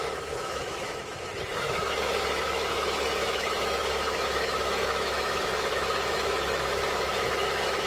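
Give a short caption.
Boat engine of a long-tail canal boat running steadily under way, its note shifting a few times.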